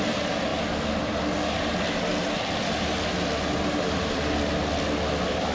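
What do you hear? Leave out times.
Twin-engine turboprop aircraft running on the airport apron: a loud, steady hiss and whine.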